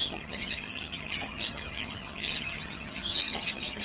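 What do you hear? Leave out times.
Caged pet birds squawking and chirping, many short calls overlapping continuously, with a steady low hum underneath.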